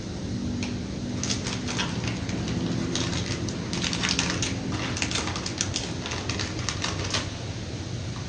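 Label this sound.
snack wrapper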